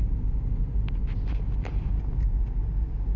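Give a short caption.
Steady low road rumble inside a moving car's cabin.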